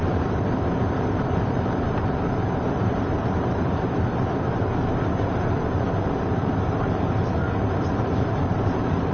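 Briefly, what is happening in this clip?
Steady cabin noise inside a Cessna Citation Mustang business jet descending in flight: the rush of airflow and the hum of its twin Pratt & Whitney Canada PW615F turbofans, with one steady tone running through it.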